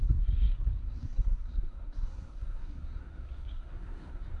Daxi, Taimali Township, Taitung County - Beside the school
Beside the school, Construction sound, Traffic sound, Bird cry
Binaural recordings, Sony PCM D100+ Soundman OKM II